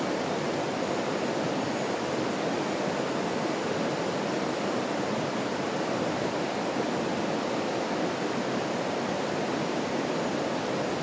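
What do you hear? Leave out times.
Stream water flowing in a steady, even rush.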